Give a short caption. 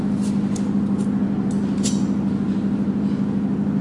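A steady low electrical or mechanical hum, with a few faint light clicks.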